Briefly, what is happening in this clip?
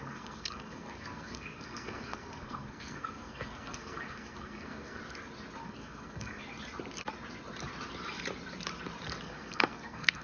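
Close-up chewing of a mouthful of loaded fries.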